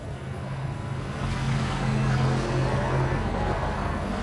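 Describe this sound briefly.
A motor vehicle passing.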